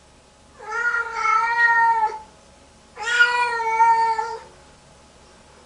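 Lynx point Siamese cat giving two long, steady meows, each about a second and a half, one about half a second in and the second near the middle. They are distress calls, part of the meltdown she has in the bathroom hours after a bath.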